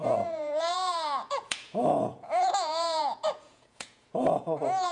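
A four-month-old baby laughing in three squealing bouts, each about a second long, the pitch arching up and down. A few sharp hand claps fall between the bouts.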